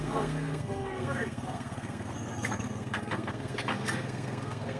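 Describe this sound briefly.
Steady low drone of a small engine running, with people talking in the background.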